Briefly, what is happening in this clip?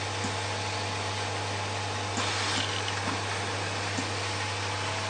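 Automatic laser marking line running.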